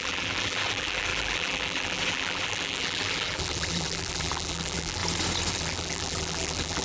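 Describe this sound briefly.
Whole battered chicken deep-frying in hot oil in a cast-iron kazan.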